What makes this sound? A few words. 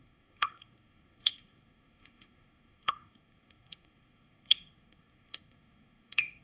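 water drip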